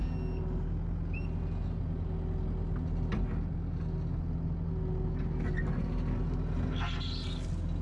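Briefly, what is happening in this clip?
Kubota SVL compact track loader's diesel engine running steadily under load as the bucket pushes a large rock.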